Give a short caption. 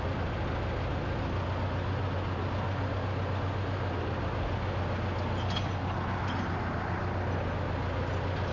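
A motor vehicle's engine running at a steady low drone while driving along.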